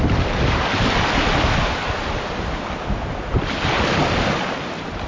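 Wind buffeting the microphone over the rush of water, with two swells of hiss, the louder one in the first half and a shorter one near the end.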